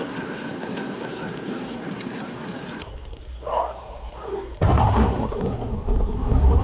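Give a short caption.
Helicopter crash-test impact.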